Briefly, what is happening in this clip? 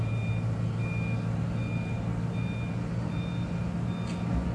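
Forklift's reversing alarm beeping at a steady, even rate over the low, steady running of its engine, the alarm signalling that it is backing up.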